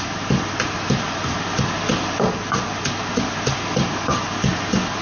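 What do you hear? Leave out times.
Wooden pestle pounding in a terracotta mortar while making som tam (papaya salad).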